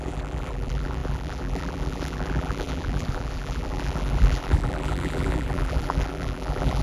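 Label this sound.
wind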